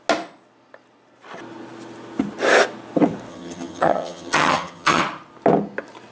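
Heavy mallet striking a slot punch, driving it through holster leather backed by a stone slab: a series of sharp knocks, two, then a pause of about two seconds, then about six more.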